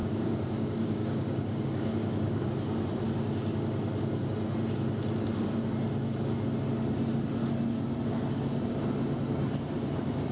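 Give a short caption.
Mercedes-Benz O345 Conecto G articulated bus's OM457hLA six-cylinder turbodiesel idling steadily while the bus stands still.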